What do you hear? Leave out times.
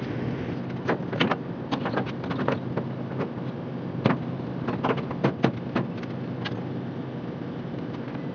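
Split air conditioner's outdoor unit running with a steady low hum from its compressor and fan.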